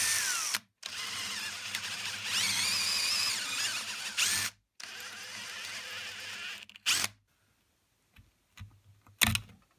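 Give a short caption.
A power drill boring out the broken stretcher stub from a turned wooden chair part.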